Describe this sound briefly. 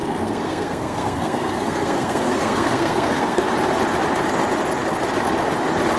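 O gauge model trains running on the layout track: a steady rolling noise of coach wheels on the rails.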